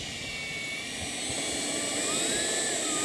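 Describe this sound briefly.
Freewing Avanti 80 mm electric ducted-fan jet's fan whining as the model taxis on grass.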